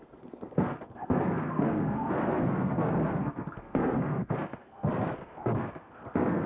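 Gunfire from an ambush: several volleys of shots, each starting suddenly, with a thick, sustained clatter between them.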